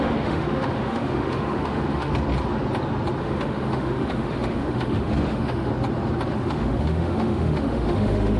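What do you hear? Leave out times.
Steady engine hum and tyre and road noise inside a car's cabin while driving at highway speed.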